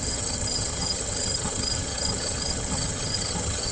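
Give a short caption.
Steady outdoor chorus of insects trilling, one rapidly pulsing and another higher and continuous.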